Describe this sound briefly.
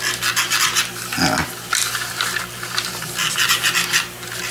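Small plastic HO slot-car chassis being pushed and rubbed against a plastic track section.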